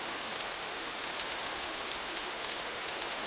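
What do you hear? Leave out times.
Downpour on a city street: a steady hiss of rain, dotted with the sharp ticks of single drops hitting hard surfaces.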